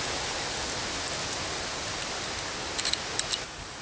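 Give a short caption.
Campfire crackling with many sharp pops.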